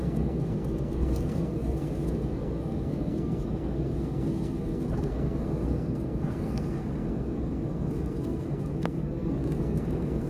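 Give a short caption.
Airbus A320 cabin noise while taxiing: the engines run steadily at idle as a low rumble with a faint steady whine.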